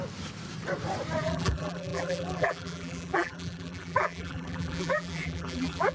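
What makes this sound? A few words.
police siren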